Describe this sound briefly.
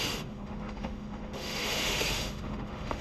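Sailboat self-tailing winch being cranked with a handle.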